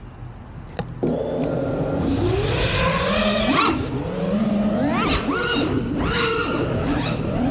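FPV racing quadcopter's brushless motors spooling up about a second in, then whining in sweeps, the pitch climbing and dropping with each punch and chop of the throttle.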